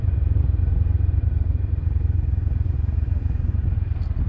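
Steady running of a motor vehicle on the move, its engine and road noise a loud, even low rumble.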